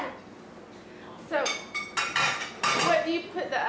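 Kitchen utensils and dishes clattering: one sharp clink at the start, then a run of ringing clinks and scrapes of metal against crockery and pans about halfway through.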